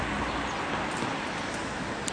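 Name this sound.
traffic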